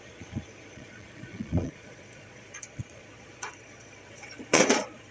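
Scrap truck parts knocking and clanking as they are handled, with one loud metallic clank about four and a half seconds in, over the steady low hum of an idling forklift engine.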